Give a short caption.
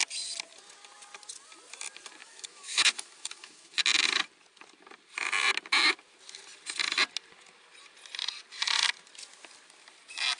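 Cordless drill-driver driving screws into softwood timber framing in a string of short bursts, about a dozen in all. Quieter scraping and handling noise comes between the bursts.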